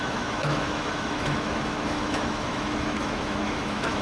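Steady station-platform background noise, an even hiss and rumble with a faint steady low hum, broken by two short sharp clicks.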